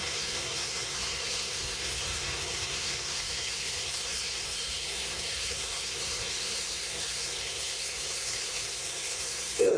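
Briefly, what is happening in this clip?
Steam whistle of the C12 66 steam locomotive.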